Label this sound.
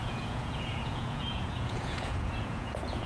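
footsteps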